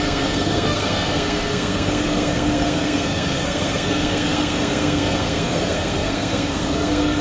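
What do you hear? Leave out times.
Pro-R4A four-head CNC router running.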